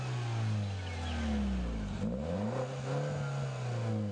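2013 MINI Cooper S Paceman's turbocharged 1.6-litre four-cylinder heard at the tailpipe, revved up and let fall back twice, its pitch rising and falling with each rev.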